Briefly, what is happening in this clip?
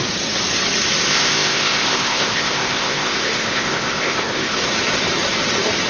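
Water running into the sink and draining through the pipework below, a steady rush that starts abruptly.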